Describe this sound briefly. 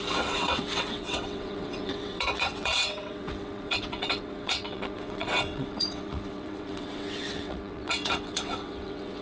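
Steel frame and flat bar being handled and set in place on a steel welding bench between tack welds: scattered clinks and knocks of metal on metal, over a steady low hum.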